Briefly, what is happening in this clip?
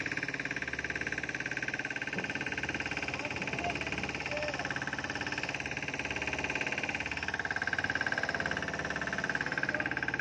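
Fishing boat's engine running steadily.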